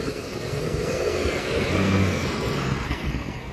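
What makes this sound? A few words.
bus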